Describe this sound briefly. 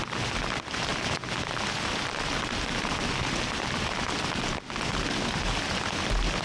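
Steady rain, with many close drops tapping on an umbrella overhead.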